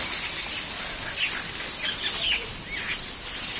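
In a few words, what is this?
insects and birds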